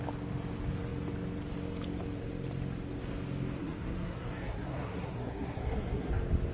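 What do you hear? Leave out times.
A small boat's motor humming steadily, its pitch shifting a few times, with gusts of wind buffeting the microphone.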